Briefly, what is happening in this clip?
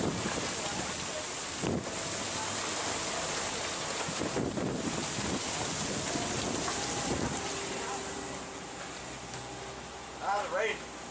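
Strong squall wind and rain on a sailing catamaran at sea.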